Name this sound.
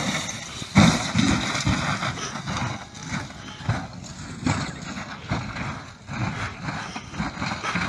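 wind noise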